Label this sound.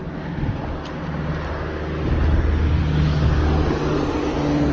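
car engine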